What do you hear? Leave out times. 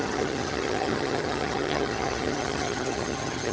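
Excavator's diesel engine running steadily under load as it works its bucket.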